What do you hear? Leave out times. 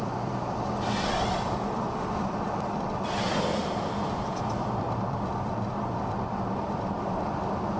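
Dodge Charger Scat Pack's 6.4-litre V8 running steadily at cruising speed, a constant low drone mixed with road and tyre noise.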